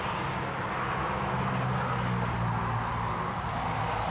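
Road traffic: a motor vehicle passing on the road, its engine hum and tyre noise swelling about two seconds in and then easing off.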